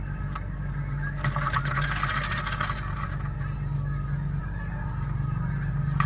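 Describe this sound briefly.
A blue tit pecking and scraping at the inside wall of a wooden nest box.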